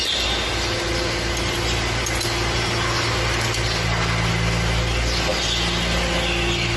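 A machine or engine running steadily with a low hum. Over it come a few light metal clicks in the first couple of seconds, as tools work the valve rocker-arm adjusters on a cylinder head.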